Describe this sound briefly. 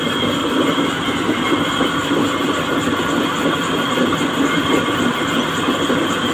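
Electric drill running steadily as it bores into the plastic casing of a car central door lock actuator, to open the casing.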